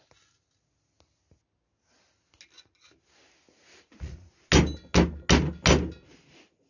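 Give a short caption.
Hammer blows on a punch driving the old handle scale off a knife tang clamped in a bench vise.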